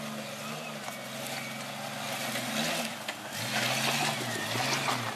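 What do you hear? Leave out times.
Jeep Cherokee XJ engine revving under load as it crawls up a steep boulder trail, its note dipping and rising again and again with bursts of throttle. Rock crunches and grinds under the tyres.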